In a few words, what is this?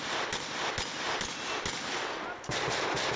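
pistol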